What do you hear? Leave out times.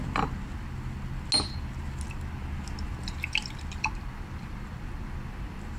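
Glass test tube being handled in a metal test-tube rack.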